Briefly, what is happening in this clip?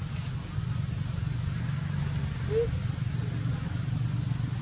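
Outdoor ambience: a steady low rumble under a steady high insect drone.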